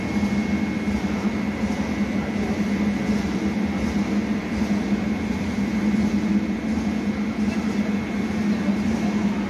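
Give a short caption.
Large drum-type industrial fan running close by: a steady drone with a strong low hum and a faint, thin high whine.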